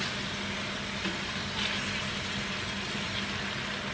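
Chicken pieces in a cream sauce sizzling and simmering in a stainless steel pot as they are stirred with a plastic spatula, over a steady low hum.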